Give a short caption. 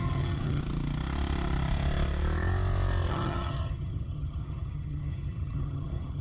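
A dirt bike riding past close by.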